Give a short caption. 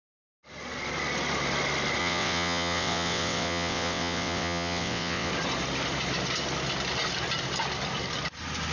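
Claas Xerion 5000 tractor's diesel engine running steadily under load as it pulls a Horsch tillage implement, a deep steady drone that fades in after a brief silence.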